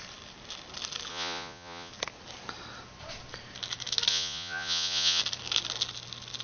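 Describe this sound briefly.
Kitten wrestling a toy on carpet: scratchy rustling and scuffling of claws and teeth on the toy and the carpet, with small clicks. It comes in bouts.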